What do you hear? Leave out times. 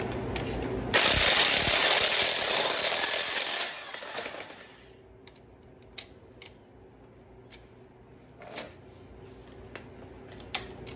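Power tool driving the threaded rod of a strut spring compressor, running in three bursts with a rapid hammering rattle.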